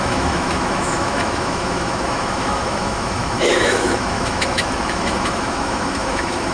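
A kitten suckling on another kitten's chest fur, over faint steady background hiss: one short breathy snuffle about halfway through, then a few faint clicks.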